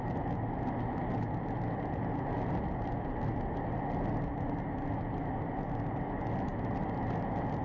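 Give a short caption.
Steady engine and road drone of a truck cruising at highway speed, about 55 mph, heard from inside the cab, with an even low hum and no sudden events.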